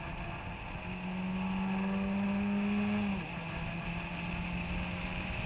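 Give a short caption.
1991 Kookaburra Formula Ford 1600's four-cylinder Ford Kent engine, heard onboard, running hard at high revs over a steady hiss.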